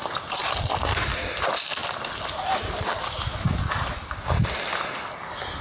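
Footsteps on a dirt and stone path: irregular steps and scuffs, with a few duller low thuds.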